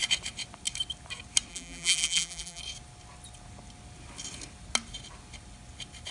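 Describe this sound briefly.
Soldering: a soldering iron melting solder onto a stranded wire at a crimp terminal, the flux faintly crackling and sizzling in a few short clusters, with scattered small clicks.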